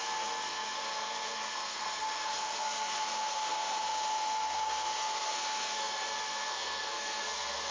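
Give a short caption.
Hand-held hair dryer blowing steadily: a whine held at one pitch over a rush of air, swelling and fading in loudness as it is moved about. It is heating the crackle medium on a ceramic piece to open the cracks.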